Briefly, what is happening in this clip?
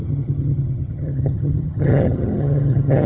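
Exhaust of a 2013 MINI Cooper S (R56 LCI, N18 turbocharged four-cylinder) with the rear silencer deleted, heard at the twin tailpipes. It runs at a steady idle just after start-up.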